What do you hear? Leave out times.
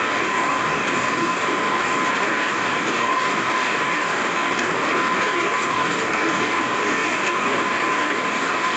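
Static hiss from a portable AM radio tuned to 780 kHz with no station audio coming through, and a thin steady whistle running under the hiss.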